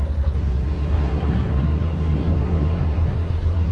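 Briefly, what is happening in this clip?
Steady low rumble of a vehicle driving slowly on a rough road, engine drone mixed with road and wind noise.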